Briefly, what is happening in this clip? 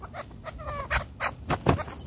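Chukar partridges calling.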